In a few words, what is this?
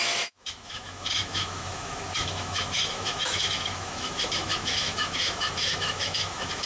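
sanding block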